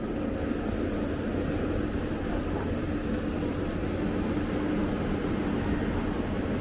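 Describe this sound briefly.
Diesel engines of heavy road-construction machinery, a bulldozer and a roller, running steadily with a low hum.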